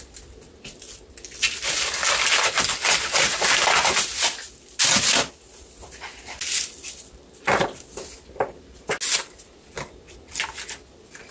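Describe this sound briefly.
Large green onions being trimmed with a knife and kitchen scissors: sharp snips and clicks through the stalks and leaves, with plastic bag rustling between them.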